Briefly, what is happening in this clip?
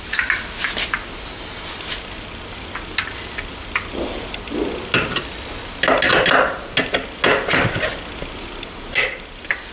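Irregular metal clinks and taps as steel gears and a washer/shim are handled and fitted onto the gearbox shafts of a Tomos A35 moped engine, with a few sharper knocks among them.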